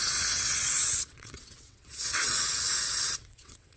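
Aerosol can of CRC mass air flow sensor cleaner spraying into a plastic zip bag in two bursts. The first stops about a second in, and a second burst of about a second starts just after halfway.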